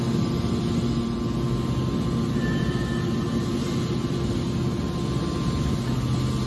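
Hydraulic scrap-metal baler's power unit running with a steady machine hum.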